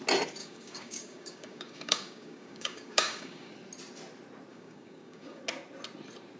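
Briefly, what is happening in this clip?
Metal beaters clicking and clinking as they are pushed into an electric hand mixer, the mixer switched off: a string of sharp separate clicks.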